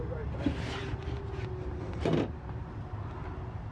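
A paper folder being slid out of a plastic brochure box, rustling about a second in, with a single sharp knock just past halfway. A faint steady hum sits underneath.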